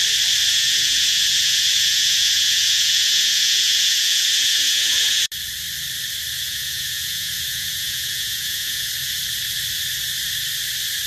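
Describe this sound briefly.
Steady, high-pitched droning chorus of insects.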